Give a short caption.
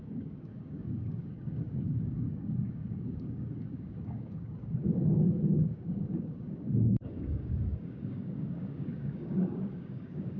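Heavy rain pouring down steadily.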